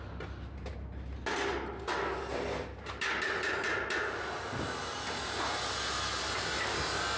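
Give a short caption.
Work on galvanized steel stud framing: scattered knocks and scrapes.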